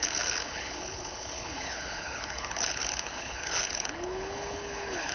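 Huina RC excavator's small electric motors and gearboxes working as the boom and bucket move: a whirring motor whine that rises, holds and falls twice, with four short rasping bursts of gear clatter between.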